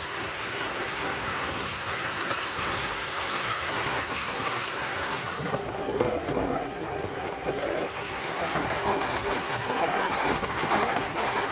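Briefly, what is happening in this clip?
Steady hiss of heavy rain mixed with the noise of road traffic, motorbikes and cars.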